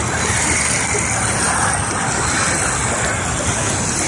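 Small waves lapping on a sandy shore, a faint, steady wash of water.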